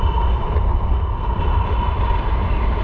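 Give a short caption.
Motorcycle riding along with its engine running, heavy wind rumble on the microphone, and a steady high whine.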